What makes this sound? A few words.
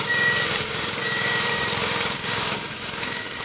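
beach cleaner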